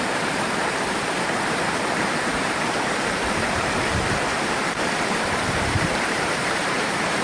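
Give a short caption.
Shallow river running over rocks and riffles: a steady, even rush of water.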